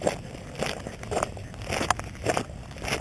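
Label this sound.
footsteps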